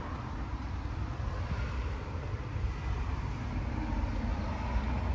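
Steady outdoor street noise: traffic rumble with a heavy low end and no distinct events.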